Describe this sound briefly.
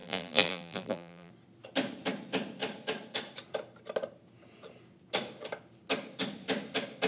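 Hammer striking a steel drift against the slotted adapter nut of a Link-Belt 22600 tapered-adapter roller bearing.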